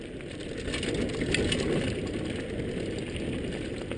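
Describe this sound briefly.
Mountain bike rolling fast downhill on a dirt trail: a steady rumble of tyres on dirt and air rushing past, broken by frequent clicks and rattles as the bike runs over bumps.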